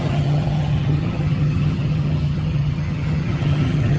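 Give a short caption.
Steady low engine rumble of road traffic, a large vehicle's engine running nearby, with no sudden events.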